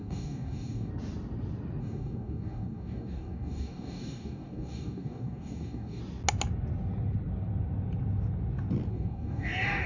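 A cat meows once near the end, a single short call rising and then falling in pitch. Before it, two sharp clicks close together about two-thirds of the way through, over faint room noise.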